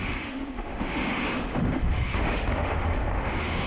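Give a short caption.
Mountain bike ridden along a dirt trail.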